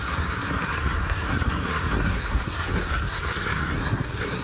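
Wind rushing over the microphone on a moving motorbike, with the bike's engine running underneath as a steady low rumble.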